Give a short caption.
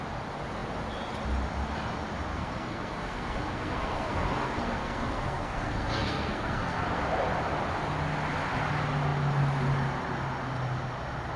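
Road traffic on a multi-lane city street: cars passing in a steady wash of tyre and engine noise.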